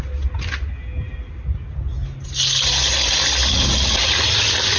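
Boiled chicken lowered into hot cooking oil in a pot on a camp gas stove: after a few handling clicks, a loud sizzling hiss starts suddenly about two and a half seconds in and keeps going as the chicken fries.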